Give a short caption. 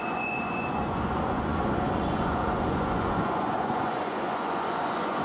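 New York City Subway Kawasaki R188 train arriving at an elevated station.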